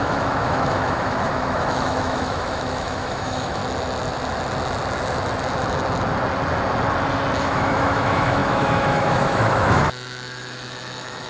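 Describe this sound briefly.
Skywalker 1880 RC plane's AX2814 brushless electric motor and APC 9x6 pusher propeller droning in flight, a steady noisy whine with a few held tones.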